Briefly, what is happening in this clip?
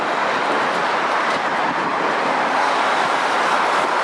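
Alstom Citadis tram of the Dubai Tram running along its track, a steady rolling rumble throughout.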